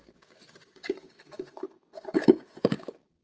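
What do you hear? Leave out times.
Irregular clicks, scrapes and knocks of kitchen handling while seasoning mashed potatoes.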